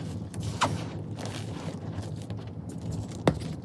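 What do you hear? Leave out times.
Hands crushing and crumbling soft, powdery chalk, loose purple-dyed powder and white chunks: an irregular run of dry crunches and crackles with sharper snaps now and then. A faint steady low hum lies underneath.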